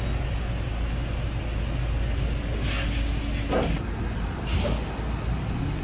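City bus running, heard from inside the passenger cabin: a steady low engine and road rumble, with short hisses about two and a half and four and a half seconds in.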